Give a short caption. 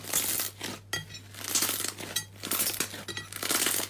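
Hands pressing fingertips into a thick slime, giving dense crackling and popping over a faint low hum.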